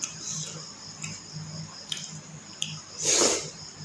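Eating by hand: fingers mixing rice and mutton curry on a plate with soft wet squishes and small clicks, and chewing, with one louder wet smacking noise about three seconds in over a low steady hum.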